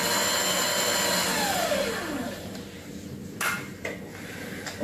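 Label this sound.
electric motor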